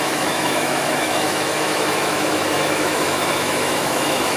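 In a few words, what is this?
vacuum cleaner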